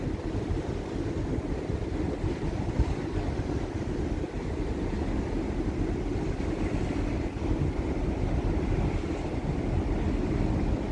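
Steady low rumble of the ferry MV Blue Puttees under way, mixed with wind buffeting the microphone on the open deck.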